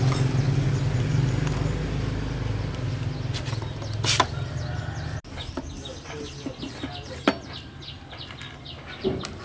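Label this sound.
engine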